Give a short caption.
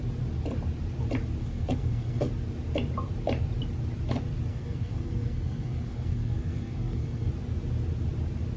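A cat lapping water from the bowl of a gravity-fed water dispenser.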